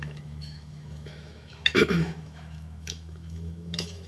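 Sounds of a person eating over a steady low hum: a few faint clicks, then about two seconds in one short, loud throaty sound from the eater that drops in pitch.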